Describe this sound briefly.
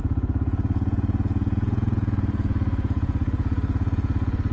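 A small engine running steadily at an even pace, its rapid firing pulses continuous throughout.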